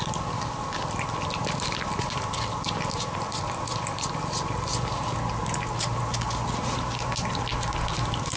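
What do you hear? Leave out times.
Black cat licking a lickable cat treat from a squeeze tube, making faint, quick, irregular wet tongue clicks and smacks, over a steady faint hum.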